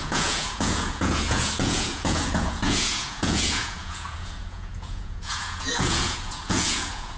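Punches landing on a hanging heavy bag in quick strings of thuds, two or three a second, with a pause of about two seconds near the middle before a few more hits.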